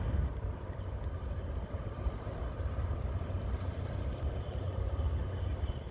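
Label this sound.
freight train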